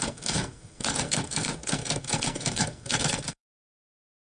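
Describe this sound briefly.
Typewriter keys clacking in a rapid run of strokes.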